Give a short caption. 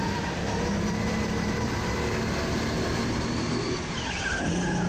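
Rental go-kart engine running at racing speed, heard onboard over tyre and wind noise.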